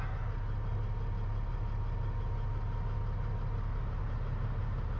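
Peterbilt 379 semi truck's diesel engine idling steadily, a low even hum heard from inside the cab.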